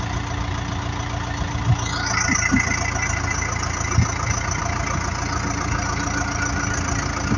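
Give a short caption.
Terex TX760B backhoe loader's diesel engine running steadily while the machine moves across the yard.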